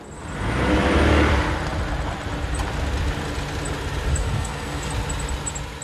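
A car engine revving as the car pulls away, loudest about a second in, then running on steadily.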